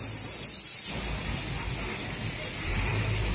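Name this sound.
air blow gun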